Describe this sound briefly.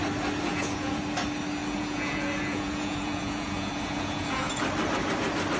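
Automatic drill-brush making machine running: a steady mechanical hum with a constant tone, broken by occasional sharp clicks and knocks from its moving parts.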